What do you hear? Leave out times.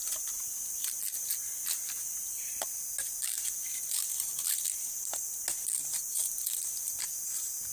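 A machete chopping and splitting thin sticks: irregular sharp cracks, some in quick pairs, over a steady high insect buzz.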